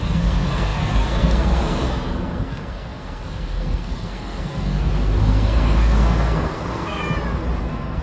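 Low traffic rumble that swells twice, with a short high cat meow falling in pitch about six and a half seconds in.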